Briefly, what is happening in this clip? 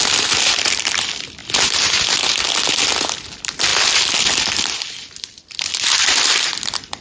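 Small clear plastic bags of resin diamond-painting drills being handled and shuffled, crinkling in repeated irregular bursts with short pauses between.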